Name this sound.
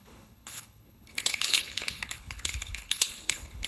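spray can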